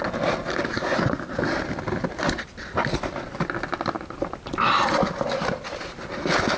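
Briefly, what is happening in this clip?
Hands handling and prying at a cardboard box.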